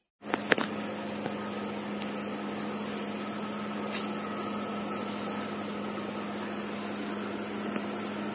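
Steady hum with a constant low tone and a high hiss, starting abruptly under half a second in after a brief silence, with a single click just after it begins.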